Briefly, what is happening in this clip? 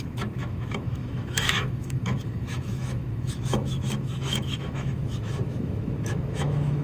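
Razor-blade scraper scraping paint off a car body panel in short, irregular strokes and clicks, the base coat peeling away easily in strips.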